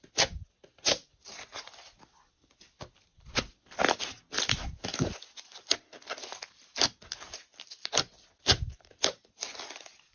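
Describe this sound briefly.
Glossy slime being kneaded, folded and stretched by hand: irregular sticky clicks, pops and wet smacks as it pulls apart and presses together, with a couple of short quiet pauses.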